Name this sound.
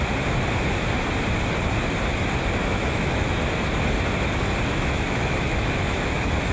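river rapids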